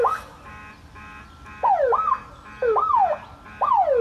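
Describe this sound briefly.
Car alarm sounding.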